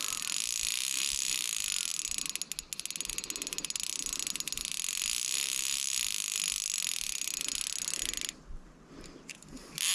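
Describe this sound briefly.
Fly reel's drag buzzing as a hooked fish strips line off the spool.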